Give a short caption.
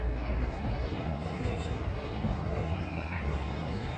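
Outdoor ambience: a steady low background rumble, with small birds chirping in short calls scattered throughout.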